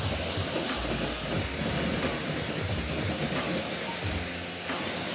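Pressure washer spraying a steady, hissing jet of water onto a car's bodywork, rinsing off soap.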